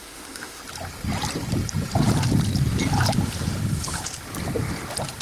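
A hooked eel thrashing and splashing at the water surface beside a small boat, with low, rumbling wind buffeting on the microphone from about a second in and scattered small splashes and clicks.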